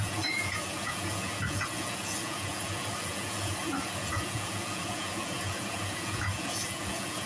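Steady light sizzle of sliced aromatics frying in a nonstick pan, with the wooden spatula knocking and scraping against the pan every second or two as they are stirred.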